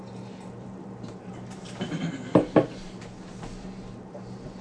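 Drinking glass handled while a man drinks from it: two sharp knocks close together about halfway through, with a few smaller scuffs just before, over a steady low hum.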